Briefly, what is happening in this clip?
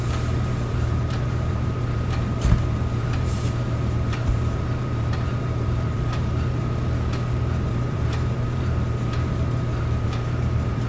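8mm film projector running.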